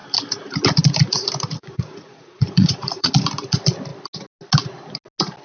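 Typing on a computer keyboard: quick runs of faint key clicks, with a short pause about one and a half seconds in.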